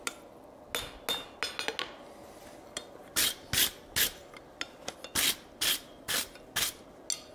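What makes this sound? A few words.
hammer and anvil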